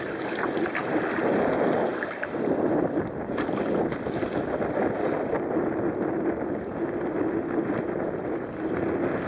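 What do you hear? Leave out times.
Water rushing and splashing along a sailing kayak's hull under way, with strong wind buffeting the microphone. The noise is continuous and rises and falls in loudness.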